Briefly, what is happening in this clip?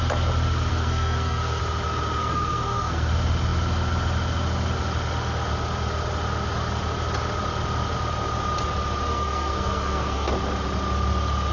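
BMW E46 330Ci convertible's electro-hydraulic soft top closing, with a steady hum under the engine idling and a few sharp clicks and clunks from the top mechanism.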